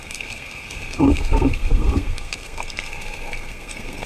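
Muffled underwater sound picked up by a camera in its housing: a steady hiss with faint scattered clicks. About a second in comes a low rumble in three quick pulses, lasting about a second.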